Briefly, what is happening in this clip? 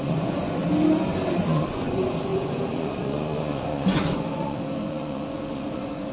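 Heuliez GX 427 articulated diesel city bus heard from inside the passenger cabin while under way.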